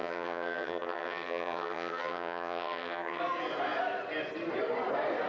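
Many people talking at once: a steady hubbub of overlapping, indistinct conversation with no single voice standing out.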